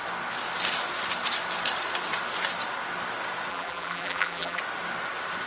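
Steady high-pitched trill of evening insects, with scattered light rustles and snaps of bean vines and leaves as pods are picked from a trellis.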